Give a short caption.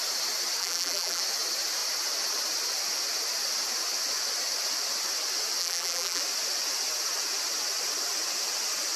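Steady hiss of rain from a summer evening downpour, with a steady high-pitched insect chorus over it.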